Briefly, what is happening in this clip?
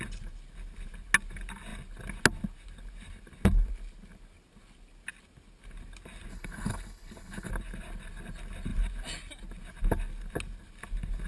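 Low rumble and handling noise on a body-worn action camera's microphone, broken by scattered knocks and clicks.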